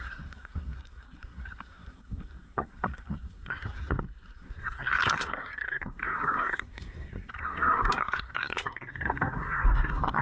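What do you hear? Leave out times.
Water sloshing and bubbling against a scuba diver's camera housing as it goes under the surface, with a steady low rumble and crackling.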